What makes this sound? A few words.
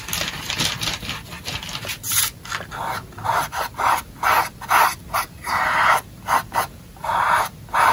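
paintbrush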